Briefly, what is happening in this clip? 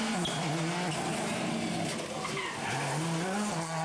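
Rally cars driven flat out past the microphone one after another, engines revving hard, their pitch climbing and dropping again and again through the gears. The sound breaks off abruptly a few times as one car gives way to the next.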